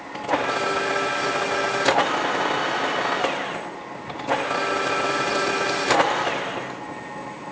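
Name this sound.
lathe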